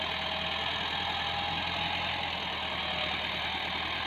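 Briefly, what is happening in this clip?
Massey Ferguson tractor's diesel engine running as its front blade pushes sand.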